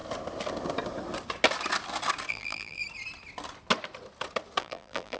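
Skateboard wheels rolling on stone paving, a sharp clack about one and a half seconds in, then the board sliding along a stone ledge with a short squeal. A loud clack follows near the end, then a run of quick sharp clicks.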